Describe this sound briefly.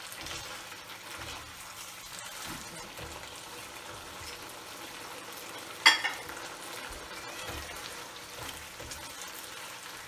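Beef and green beans frying in a nonstick wok, stirred with a spatula, while the sauce is thickened with a drizzled cornstarch-and-water slurry. Two sharp knocks cut through the steady sizzle.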